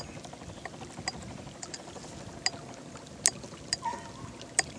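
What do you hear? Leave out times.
Electric trolling motor pushing a kayak: a low steady hum with water noise, scattered light clicks and knocks, and a few short falling squeaks.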